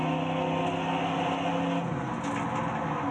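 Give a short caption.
Stock 5.7 L (350) Chevy small-block V8 of a 1999 C2500 with a single 3-inch Thrush welded muffler.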